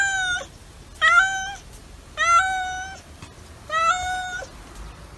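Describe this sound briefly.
White calico cat meowing over and over.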